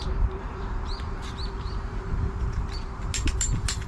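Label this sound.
bird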